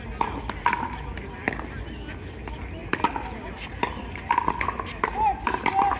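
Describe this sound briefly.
Long pickleball rally.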